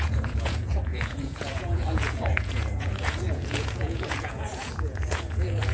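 Footsteps on a gravel path, a few to the second, over distant talking and a steady low rumble.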